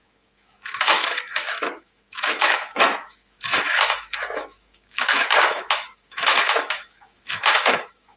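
Kitchen knife chopping fresh coriander leaves on a plastic cutting board: about seven quick runs of blade strokes against the board, roughly a second apart.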